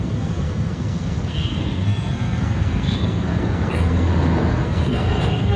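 Steady low rumble of street traffic, a little louder in the second half, with a few faint, brief high-pitched chirps over it.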